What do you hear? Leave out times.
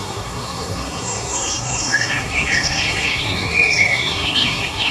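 Several songbirds chirping and singing in quick, overlapping phrases over a steady background hiss.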